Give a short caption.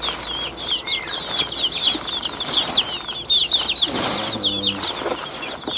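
A flock of young village chickens peeping steadily in short, high chirps.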